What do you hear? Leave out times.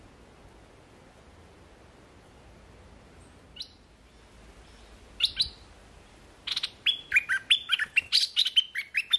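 Stripe-throated bulbul singing close by: a couple of single calls.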